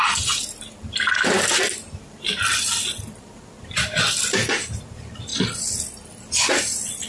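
Water splashing and sloshing in a bowl as makeup sponges are pushed down and pressed under by hand, in about half a dozen irregular splashes.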